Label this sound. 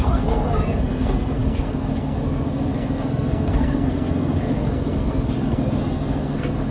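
bus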